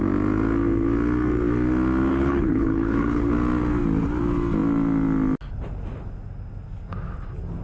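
Single-cylinder Suzuki motorcycle engine running steadily under way, loud and holding a fairly even pitch with small dips. It cuts off abruptly about five and a half seconds in, giving way to a much quieter low rumble.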